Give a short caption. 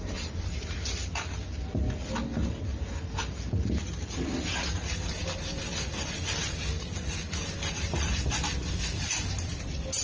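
Scrapes, knocks and clinks of a metal hand trowel (khurpa) working against a cement flower pot and its soil, loosening a plant that the gardener suspects is root-bound.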